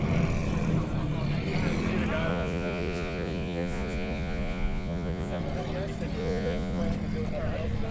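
Outdoor car-meet ambience: several people talking nearby, over a steady low rumble.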